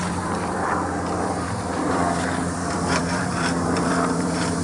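Helicopter flying overhead: a steady low engine and rotor drone.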